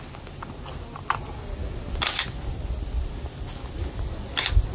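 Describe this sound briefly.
About six sharp, short clicks with long quiet gaps between them.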